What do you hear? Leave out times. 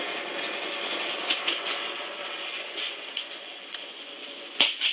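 The small engine of a gardening power tool running steadily.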